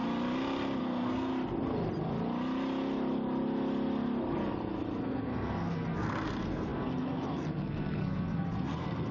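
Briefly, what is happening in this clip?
Modified Jeep YJ race car's 560 hp engine through Dynomax race bullet mufflers, loud and rumbling.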